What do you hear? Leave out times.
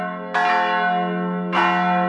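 Three church bells pealing in a steady, repeating rotation. The strikes come in quick succession and their ringing tones overlap into a continuous sound.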